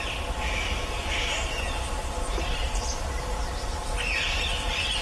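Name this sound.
birds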